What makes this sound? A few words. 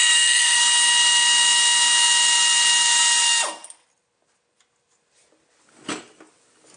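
air ratchet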